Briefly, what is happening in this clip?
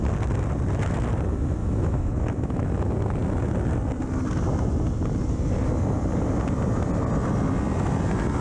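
Kawasaki Ninja 400 parallel-twin engine through an aftermarket full exhaust, heard onboard at speed under heavy wind rush.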